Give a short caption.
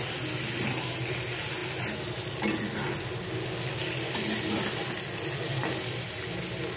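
Chicken pieces in masala sizzling and frying in a steel kadai, with a metal spatula stirring and scraping against the pan, clicking and knocking at irregular moments over the steady sizzle.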